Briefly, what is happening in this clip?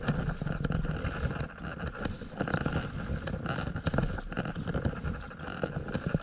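Paddle strokes splashing and water washing along a stand-up paddleboard's hull as it moves across open sea, with wind buffeting the microphone.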